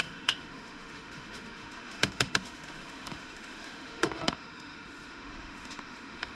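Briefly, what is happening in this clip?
Scattered knocks, clicks and a few heavier thumps of things being handled and set down, with a couple of short squeaks, over a steady hum.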